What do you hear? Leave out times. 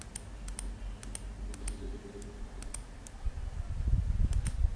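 Computer mouse button clicking.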